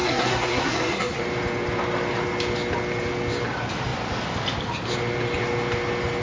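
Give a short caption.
A steady hum made of a few even tones over a constant hiss.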